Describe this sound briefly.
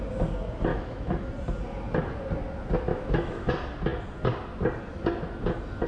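Changsha Metro train running on the rails.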